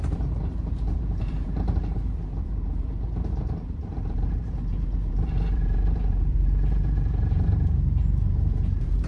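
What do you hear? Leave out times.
City bus running on the road, heard from inside the cabin: steady engine and road rumble.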